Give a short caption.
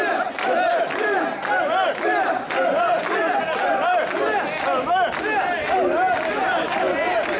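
Mikoshi bearers chanting and shouting together as they carry the shrine, many men's voices in a continuous rising-and-falling rhythm.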